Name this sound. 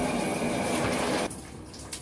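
shower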